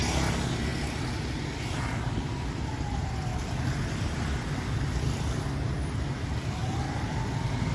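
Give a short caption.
Busy city street traffic: the engines and tyres of passing vehicles make a steady rumble, broken by a couple of brief louder sounds and a few faint rising-and-falling tones.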